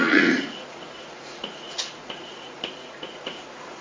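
Chalk writing on a blackboard: a series of faint sharp taps and short scratches as the stick strokes out a word. A brief soft vocal murmur comes right at the start.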